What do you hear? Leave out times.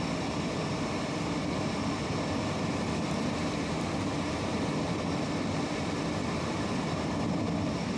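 Steady road and engine noise of a car driving at a constant pace, heard from inside the cabin.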